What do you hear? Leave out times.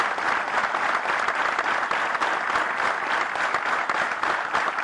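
Sustained applause from a large crowd of many people clapping, steady throughout.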